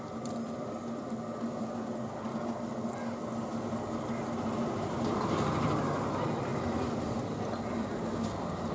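Motor-driven potter's wheel running with a steady mechanical hum, swelling a little louder in the middle.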